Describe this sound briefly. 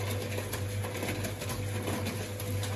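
Hajdú Energomat Komfort top-loading washing machine's drum spinning under its motor.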